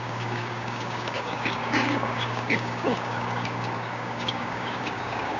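Chihuahua puppies at rough play, giving a few faint short yips and growls about two to three seconds in, over a steady low hum.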